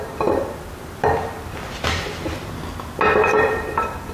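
A 1.4 KFV engine's camshaft being slid by hand out of its cylinder head, its lobes and journals knocking against the head's bearing bores: about half a dozen separate metallic clinks with a short ring, a quick cluster of them about three seconds in.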